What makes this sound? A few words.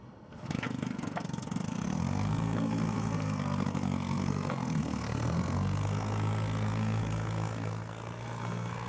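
outboard motor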